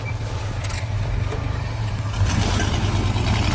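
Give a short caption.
Lifted pickup truck's engine running under load as it crawls over rocks, with a steady low rumble.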